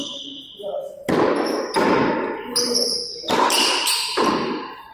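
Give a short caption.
Frontón a mano rally: a hand-struck ball repeatedly smacking off the front wall and floor and off players' palms, a quick run of sharp knocks echoing in a large hall.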